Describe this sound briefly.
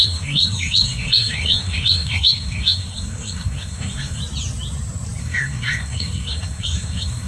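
Small songbird calling.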